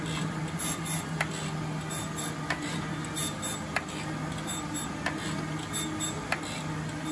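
Jones & Shipman 1400 surface grinder running with a steady hum, its wheel grinding steel discs under flood coolant as the table travels back and forth. A sharp click sounds about every second and a quarter.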